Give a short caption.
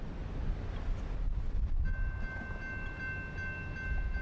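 Approaching diesel locomotives, a Union Pacific EMD GP15-1 leading a GMTX EMD GP38-2.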